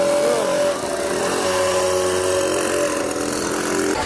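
Pocket bikes' small engines running with a steady, high-pitched engine note that shifts in pitch a couple of times.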